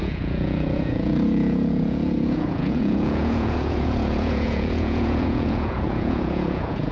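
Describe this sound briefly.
Dirt bike engine running under changing throttle, its pitch rising and falling.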